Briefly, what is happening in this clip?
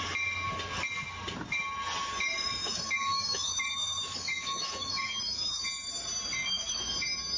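Caltrain commuter train arriving, cab car leading.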